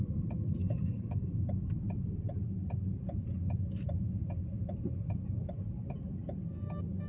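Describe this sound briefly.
Car driving, heard from inside the cabin.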